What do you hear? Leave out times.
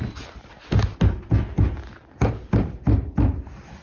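Rustling.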